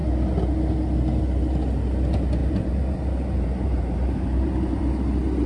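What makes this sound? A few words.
paver engine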